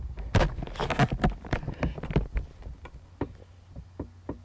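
Handling noise on a laptop webcam's built-in microphone as the computer is moved: a dense run of knocks, scrapes and rubbing over a low rumble, thinning to scattered clicks in the second half.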